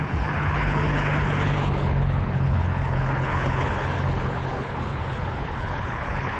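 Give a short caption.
Road traffic at a street intersection, cars passing one after another with swells of tyre and engine noise.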